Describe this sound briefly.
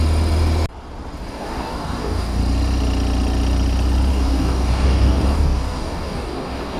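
Motorcycle engine running steadily under way, with road and wind noise.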